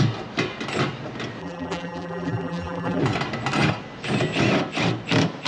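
Hoses and clip connectors being handled and pushed into place: a run of knocks, clicks and rattles, busiest in the last two seconds.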